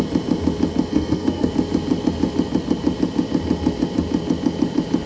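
Diesel air heater's electric fuel dosing pump clicking rapidly and evenly as it primes the fuel line.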